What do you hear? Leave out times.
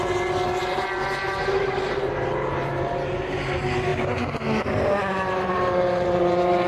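Endurance race cars going by at high speed through a fast bend, engines at high revs.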